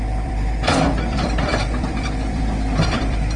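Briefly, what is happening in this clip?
Tata Hitachi Super+ crawler excavator's diesel engine running steadily under load as it digs and swings.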